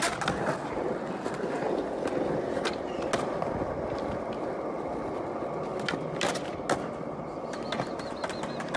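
Skateboard wheels rolling on smooth concrete with a steady rumble, broken by sharp clacks of the board popping and landing: a quick cluster near the start, a few single ones in the middle, and several more near the end.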